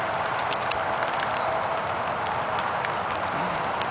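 Steady outdoor background hiss with a few faint scattered clicks and ticks.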